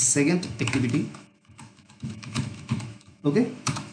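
Typing on a computer keyboard: a short run of keystrokes, heard mainly in the second half after a voice in the first second or so.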